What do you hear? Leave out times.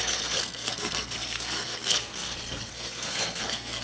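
Thin plastic wrapper crinkling and tearing as it is pulled open by hand, with irregular crackles.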